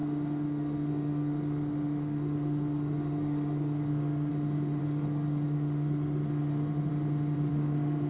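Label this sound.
hum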